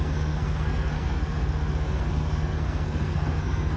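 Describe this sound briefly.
Heavy diesel truck engine running steadily at a constant speed, a deep, even drone.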